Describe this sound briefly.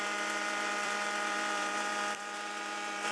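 Arch moulding machine cutting a curved wooden moulding: the electric motors and spinning cutter head run steadily with a mixed hum and whine as the rubber feed wheel carries the arch past the cutter.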